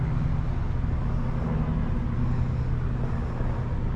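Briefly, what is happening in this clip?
Road traffic: cars driving past on a busy city street.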